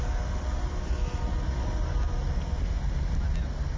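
Outdoor background rumble with no speech: a low, fluctuating noise of wind on the microphone mixed with street traffic hum.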